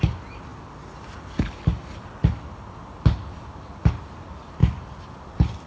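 Footsteps on grass close to the microphone: a steady walking rhythm of dull thuds, a little under a second apart.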